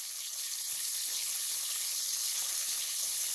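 Chopped onion frying in hot oil with popped mustard seeds in a pressure cooker: a steady sizzling hiss.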